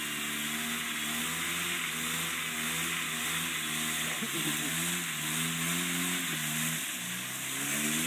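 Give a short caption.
Jeep Wrangler YJ's engine revving hard again and again.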